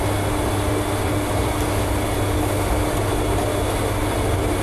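Bosch front-loading washing machine tumbling its load in soapy water during the wash phase of a 90 °C cotton cycle, with a steady low motor hum.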